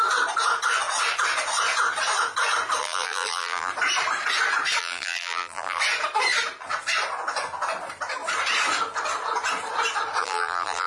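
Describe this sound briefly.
Chukar partridge calling.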